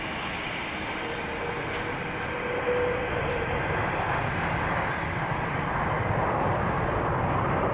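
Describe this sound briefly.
Airbus A330-300 jet engines on the landing rollout.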